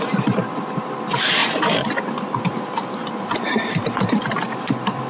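Typing on a computer keyboard: irregular key clicks in small groups with short pauses, as a short word is entered.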